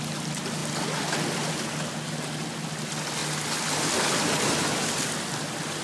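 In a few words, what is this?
waves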